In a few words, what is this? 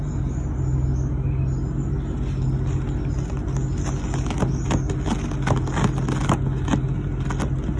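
cat claws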